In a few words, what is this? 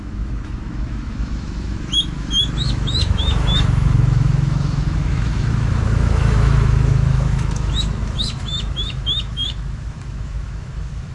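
bird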